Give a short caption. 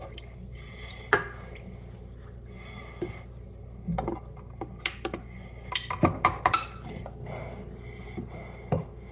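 Light clinks and knocks of a stainless steel cocktail shaker and an aluminium drink can being handled, with a faint pour of sparkling water into the shaker.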